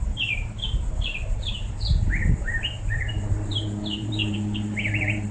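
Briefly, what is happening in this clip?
Many small birds chirping in short, quick high notes throughout.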